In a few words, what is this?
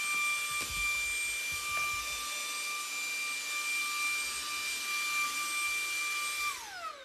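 vacuum cleaner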